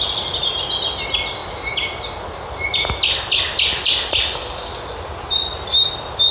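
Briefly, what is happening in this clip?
Several small songbirds singing.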